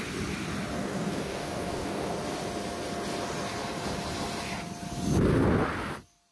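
PHS Airstream Vitesse hand dryer blowing: a steady rush of air over a constant motor whine. The air grows louder briefly about five and a half seconds in, then cuts off shortly before the end, and the motor whine falls in pitch as it spins down.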